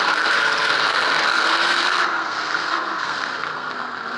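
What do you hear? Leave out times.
Dirt modified race car's V8 engine heard from on board, running hard down the straights and backing off into the turns.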